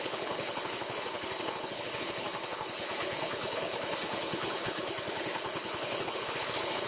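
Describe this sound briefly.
Small single-cylinder petrol engine running steadily while driving a Ford car air-conditioning compressor used as an air pump.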